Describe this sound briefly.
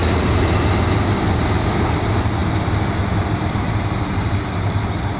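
Claas Senator combine harvester running while harvesting wheat, a steady engine-and-machinery hum that fades gradually as the combine moves away.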